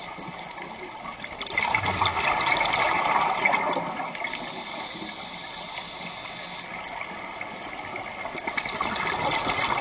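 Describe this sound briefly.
A scuba diver's regulator breathing underwater.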